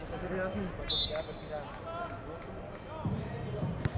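Reverberant indoor soccer-hall ambience: distant voices and soccer balls thudding on the turf, with a short high tone about a second in.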